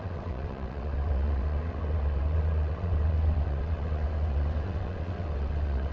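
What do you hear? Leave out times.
Rail maintenance train running along the track, a steady low rumble as its headlight draws near.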